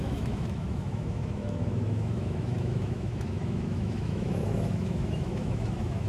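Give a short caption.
Road traffic going by close at hand: a steady low rumble of passing vehicles.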